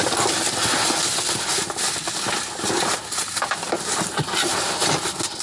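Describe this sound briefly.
Packaging being rummaged through and unwrapped by hand: continuous rustling and crinkling with many small clicks and taps.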